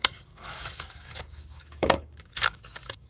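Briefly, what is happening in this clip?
Stiff cardboard packaging and accessories being handled on a table: irregular taps, clicks and knocks as boxes, lids and trays are lifted, opened and set down, with some sliding and scraping, over a low steady hum.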